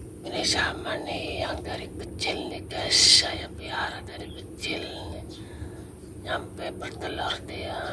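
A person whispering in short phrases, with a loud hissing sibilant a little over two and a half seconds in.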